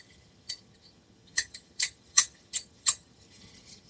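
Sharp metal-on-metal clicks of an AR-15 bolt carrier group being handled in gloved hands, its parts clicking against each other; about eight clicks, the loudest between about two and three seconds in.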